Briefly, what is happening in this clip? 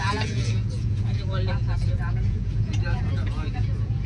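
Inside a moving LHB passenger coach: a steady low rumble of the train running at speed, with sharp clacks from the wheels and track.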